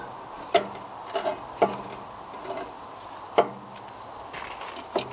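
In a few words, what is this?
handling knocks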